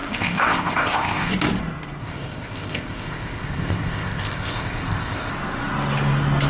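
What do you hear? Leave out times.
Thin, brittle scraps of cast stone powder cracking and snapping as they are broken up by hand.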